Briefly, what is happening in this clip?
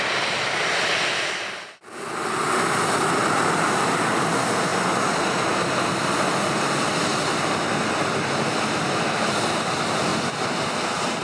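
Boeing 737-800's CFM56-7B turbofan engines running close by as loud, steady jet noise.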